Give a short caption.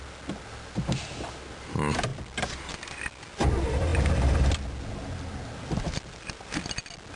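Light clicks and knocks from handling.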